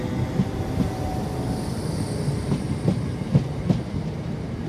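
Class 319 electric multiple unit departing and running past close by: a steady rumble, with its wheels clicking over rail joints, often in quick pairs, and a brief high wheel squeal about two seconds in.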